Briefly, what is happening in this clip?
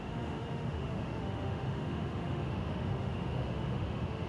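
E8 series Shinkansen train pulling away from a standstill and picking up speed, its running noise growing steadily louder as the cars roll past.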